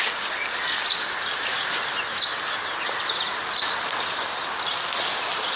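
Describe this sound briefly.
Outdoor ambience.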